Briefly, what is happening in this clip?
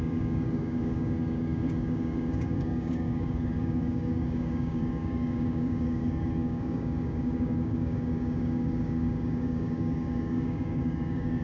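Jet airliner's turbofan engines running at steady power while climbing after takeoff, heard inside the cabin over the wing: a steady rush with a low hum and several steady tones.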